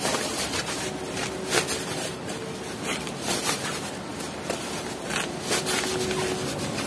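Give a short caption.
Fabric rustling with soft, irregular scrapes as skirt boning is pushed by hand through a stitched fabric casing, the cloth gathering up along it.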